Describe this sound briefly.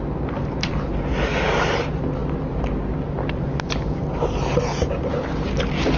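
Close-up chewing and mouth sounds of a man eating pork with his hands: wet smacks and clicks scattered through, with a couple of noisier chewing stretches, over a steady low hum.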